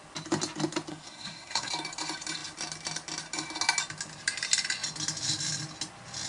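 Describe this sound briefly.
Long fingernails tapping and scratching quickly over a Blue Yeti microphone's metal mesh grille and metal body: a dense run of light clicks.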